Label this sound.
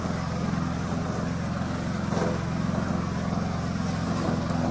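lawn mower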